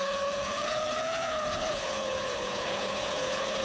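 EchoQuad 230 FPV racing quadcopter's electric motors and propellers whining in flight, holding a nearly steady pitch as it cruises.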